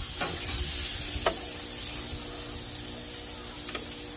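Steak marinade of butter, soy and Worcestershire sizzling steadily in a metal pan on a hot grill, with a few light clicks of metal tongs against the pan as the steaks are lifted.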